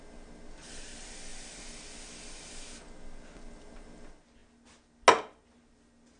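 Kitchen sink tap running for about two seconds as a glass is filled with water, then stopping. Near the end, a single sharp knock as the glass is set down on the countertop.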